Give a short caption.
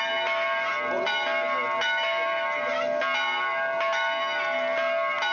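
Church bells ringing continuously, many strikes overlapping into a sustained ringing chord.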